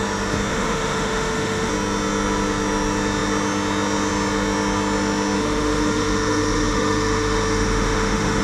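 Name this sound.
car lift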